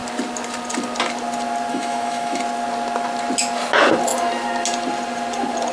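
Small metallic clicks as a screwdriver and the parts of a Stanley No. 3 bench plane are handled, with one sharper metal click about three and a half seconds in, over a faint steady hum.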